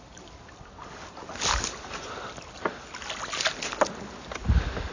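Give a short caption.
Water splashing and dripping around a small boat, with scattered knocks and clicks, as a floating gill net is pulled up by hand and checked for fish.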